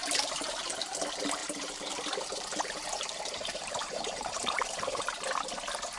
This is a Natural Source of Water in green (village square) of Katapoliani, next to the Katapoliani Monastery.
Recorded with Zoom H2N by the soundscape team of EKPA university of Athens for KINONO Tinos Art Gathering.